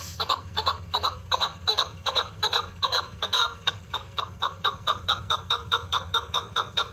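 Chukar partridge calling: a fast run of short, repeated chuck notes, about four a second, that stops just before the end.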